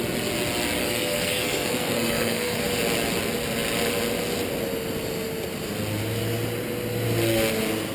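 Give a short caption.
Walkera V450D01 electric RC helicopter flying overhead.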